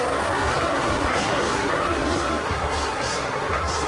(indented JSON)
{
  "title": "R. Padre Feliciano Domingues - Jardim Mariliza, São Paulo - SP, 02965-140, Brasil - R. Padre Feliciano Domingues, 269 - Jardim Mariliza, São Paulo - SP, Brasil",
  "date": "2019-04-30 20:46:00",
  "description": "Paisagem sonora noturna.",
  "latitude": "-23.48",
  "longitude": "-46.70",
  "altitude": "768",
  "timezone": "America/Sao_Paulo"
}